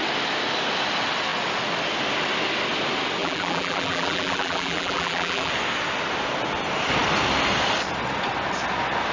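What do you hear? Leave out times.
Busy street traffic noise as a double-decker tour bus drives past and pulls away.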